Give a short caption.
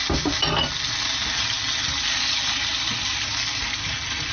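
Pork steaks and their marinade sizzling in a nonstick frying pan, stirred with a plastic slotted spatula.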